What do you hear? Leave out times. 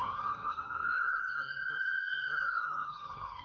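Ambulance siren in wail mode.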